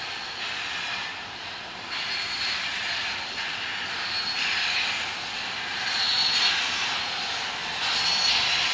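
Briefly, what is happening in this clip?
BR Standard Class 5 steam locomotive 73156 moving off slowly with its cylinder drain cocks open.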